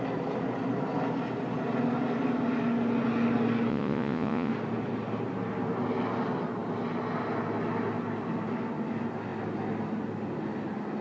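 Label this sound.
traffic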